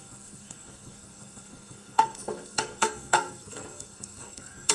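Metal spatula scraping and tapping a non-stick frying pan while stirring frying vadagam. It is quiet for about two seconds, then comes a quick run of about five ringing scrapes, and one more just before the end.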